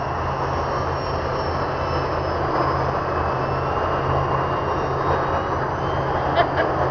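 Electric motor and propeller of a Night Walrus RC plane flying at a distance: a faint high whine that drifts slowly in pitch over a steady hiss, with a short tap near the end.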